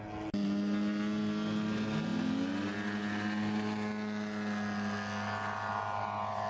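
Model airplane engines running loud and steady. About one and a half seconds in, one engine's pitch climbs, and near the end a higher engine note slides down.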